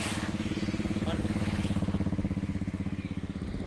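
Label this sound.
truck engine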